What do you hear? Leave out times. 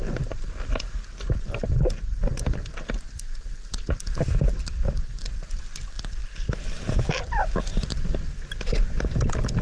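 Muffled underwater sound heard through a submerged camera: low water rumble and gurgling bubbles, with many short sharp clicks and knocks throughout.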